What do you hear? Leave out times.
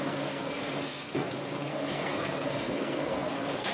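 Water boiling hard in a commercial noodle boiler holding noodles in wire-handled baskets: a steady bubbling hiss with a few light clicks and knocks of metal.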